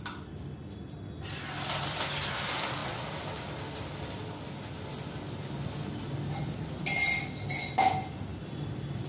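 Beaten egg poured onto a very hot tawa, sizzling loudly from about a second in and slowly dying down. It starts after a few light clinks of a spoon in a steel tumbler, and near the end come two sharp clinks of steel utensils.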